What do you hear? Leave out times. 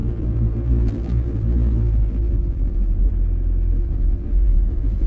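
Truck engine and road rumble heard from inside the cab while driving, a steady low drone.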